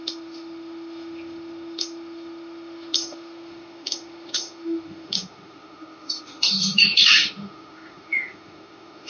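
Scattered short, sharp clicks over a steady low hum, with a louder, denser flurry of clicking about six and a half seconds in.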